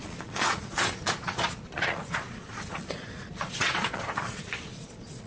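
Paper rustling and crackling in short irregular bursts as a page of an old paperback book is handled and laid flat on a board, the loudest crackle about three and a half seconds in.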